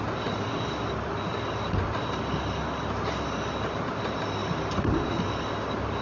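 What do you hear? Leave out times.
Two whetstones grinding against each other: a tan stone rubbed back and forth over a brown King whetstone in steady strokes, a gritty scraping.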